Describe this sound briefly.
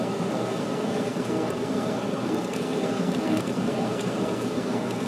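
1978 Maytag LA806 belt-drive top-load washer running steadily early in its wash cycle: an even mechanical hum with water sounds and a few faint clicks.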